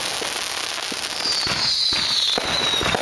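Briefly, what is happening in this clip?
Dense, continuous crackling and popping from many fireworks and firecrackers going off at once, with sharper bangs scattered throughout.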